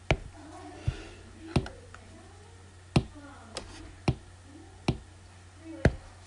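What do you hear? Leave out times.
Apple Pencil tip tapping on an iPad's glass screen: about nine sharp, irregularly spaced clicks as pen tools and colours are picked.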